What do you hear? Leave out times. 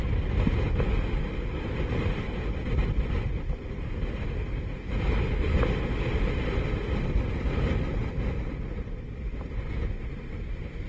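Gale-force wind buffeting the microphone over rushing and breaking water around the stern of a Contessa 32 sailboat running downwind in a Force 7 gale.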